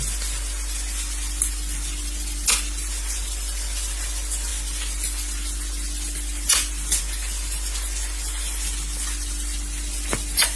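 Three sharp clicks about four seconds apart, with a few fainter ones, over a steady low hum.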